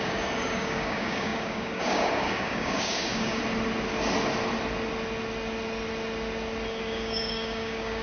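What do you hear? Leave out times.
PET preform injection moulding machine running, a steady hum carrying two steady tones. Several short bursts of hissing come through it.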